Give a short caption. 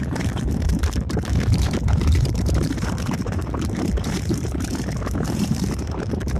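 Wind rushing and buffeting on the microphone, with road noise from a moving car.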